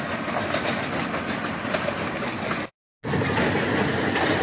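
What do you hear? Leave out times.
Children's caterpillar roller coaster running along its steel track.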